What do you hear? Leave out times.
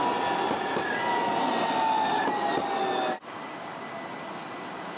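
AnsaldoBreda Sirio light-rail tram running in and slowing, its electric drive whining in tones that slide down in pitch as it decelerates, over rolling and rail noise; loudest as the first tram approaches.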